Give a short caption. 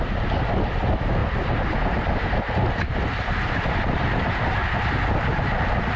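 Steady rush of wind over the microphone of a camera carried on a bicycle moving at race speed, with road and tyre noise underneath.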